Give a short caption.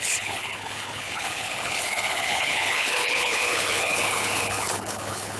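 Electric motor and gearbox whine of a TRX4 Bronco RC crawler driving close by.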